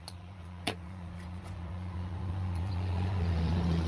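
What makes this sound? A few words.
vehicle engine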